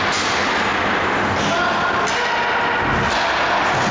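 Ice hockey play on the rink: about four sharp knocks and scrapes of sticks, puck and skates on the ice, over a steady loud hiss of arena noise.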